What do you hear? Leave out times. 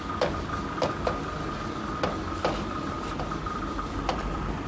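A marker tapping and scraping on a board while a heading is written letter by letter.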